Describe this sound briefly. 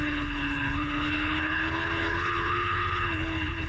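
Onboard sound of a racing superbike's engine at full race pace. The engine pitch drops and climbs again several times as the bike slows for corners and accelerates out, with brief jumps at gear changes, over steady wind and road noise.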